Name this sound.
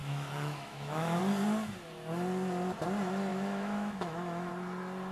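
rally car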